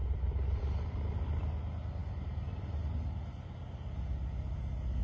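Engine of an SUV driving slowly along the road, a steady low rumble.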